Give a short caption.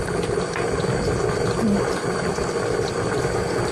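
Coconut-milk goat curry bubbling steadily at the boil in a metal pot, with a couple of light clicks of a spoon against the pot.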